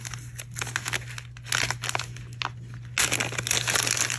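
Plastic packaging crinkling as a piece of jewelry is handled: a few scattered crackles, then a denser run of crinkling from about three seconds in.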